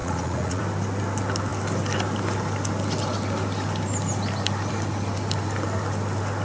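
A cat chewing dry kibble, heard as irregular short crunching clicks, over a steady low hum.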